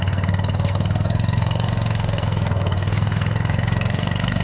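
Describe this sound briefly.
Motorcycle engine running at a steady pitch while the bike is ridden slowly through soft sand.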